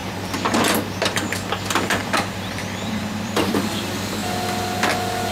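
HP LaserJet 3100 being powered up: a few scattered clicks and knocks, then a steady faint whine starts a little past halfway as the machine comes on in its boot-ROM firmware-download mode.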